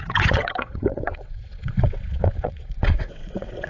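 Sea water splashing and sloshing around a camera at the surface, in irregular loud splashes with low gurgling between them.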